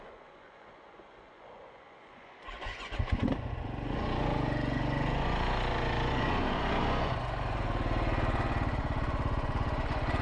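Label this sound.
motorcycle engine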